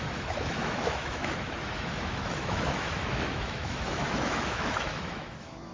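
Wind blowing across the microphone over choppy open water, with waves washing. The noise drops away to a faint hiss near the end.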